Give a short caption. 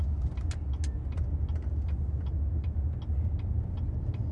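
In-cabin noise of a 2016 Cadillac Escalade ESV under way: a steady low road and engine rumble.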